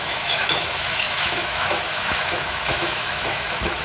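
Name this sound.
deep frying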